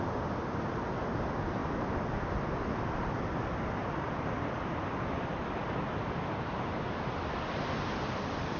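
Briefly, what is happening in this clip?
Surf breaking on a sandy beach, with wind rushing on the microphone.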